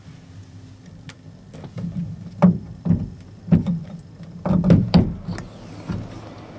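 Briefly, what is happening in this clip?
Roof hatch of a MAN CLA truck cab being pushed open by hand.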